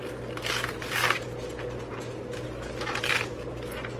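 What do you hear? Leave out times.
Outer leaves being snapped and peeled off a head of green cabbage by hand: irregular crisp cracks and rustling, a couple of them sharper, over a steady low hum.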